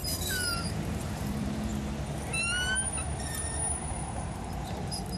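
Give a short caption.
Low steady rumble of street ambience, with a few short rising chirp-like animal calls.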